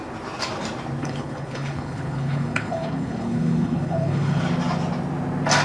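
Computer-guided longarm quilting machine running a programmed stitch-in-the-ditch line: a steady low machine hum that swells about a second in, with a few sharp clicks.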